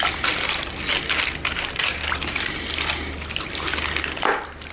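Wooden spoon stirring salsa, onion rings and chicken in a plastic-lined slow cooker: irregular wet squishing with crinkling of the plastic liner. A single sharp click comes about four and a half seconds in.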